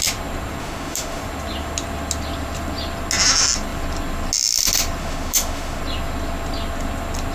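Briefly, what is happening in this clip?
Small metal extruder parts handled and fitted by hand: a few sharp light clicks.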